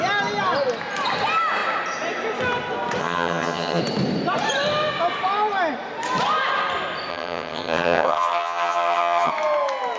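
Basketball being played in a gym: sneakers squeaking on the hardwood in short, sliding chirps, the ball bouncing, and players and spectators calling out. A longer sliding tone starts about eight seconds in.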